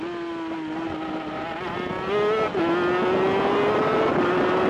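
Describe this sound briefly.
A 250cc superkart's VM twin-cylinder two-stroke engine at racing speed, heard from on board. The engine note drops.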